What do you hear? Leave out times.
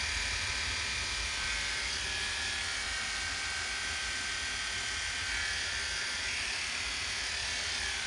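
Electric dog grooming clippers with a 40 blade running steadily, clipping a Bedlington terrier's ear against the grain.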